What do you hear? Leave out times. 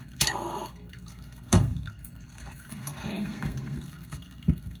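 A few separate knocks and light handling noises of objects being moved and set down on a tabletop.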